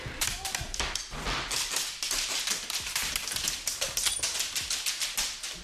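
Airsoft skirmish inside a wooden building: a dense, irregular run of sharp taps and thuds from airsoft guns firing and hits close by.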